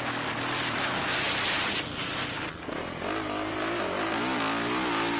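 Motocross bike engine running loud. It eases off briefly about two seconds in, then revs up and down with a wavering pitch.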